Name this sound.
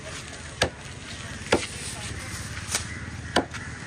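knife chopping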